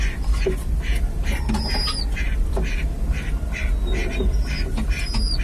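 Birds calling: a steady run of short chirps and squawks, some of them quick high notes that fall in pitch.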